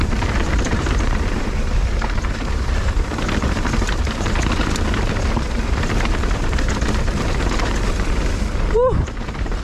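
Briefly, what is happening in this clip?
Mountain bike rolling fast down a rocky dirt singletrack: steady rumble of wind buffeting the microphone over tyre noise on dirt and loose rock, with frequent small knocks and rattles from the bike over rough ground.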